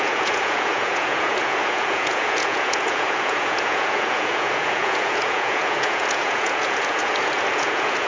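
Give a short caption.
Steady rushing of a river, an even wash of flowing water with scattered faint high ticks.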